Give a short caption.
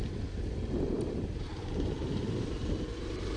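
Motorcycle engine running as the bike rides along town streets, its pitch stepping up and down several times with the throttle and gear changes.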